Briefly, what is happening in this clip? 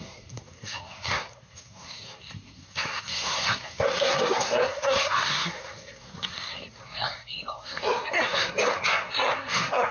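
Young husky play-fighting with another young dog.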